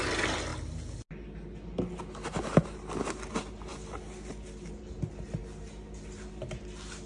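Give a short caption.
Hot water pouring steadily from a pan into a spin-mop bucket.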